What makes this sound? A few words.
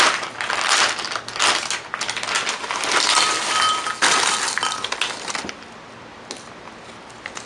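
snack bag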